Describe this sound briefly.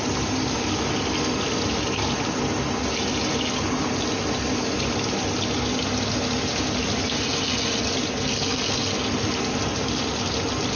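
Kitchen tap running steadily into a stainless steel sink.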